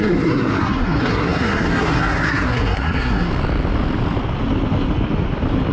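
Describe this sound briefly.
Motorcycle engines under way.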